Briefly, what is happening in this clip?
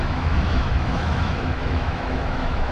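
Metro train running at speed, heard from inside the passenger car.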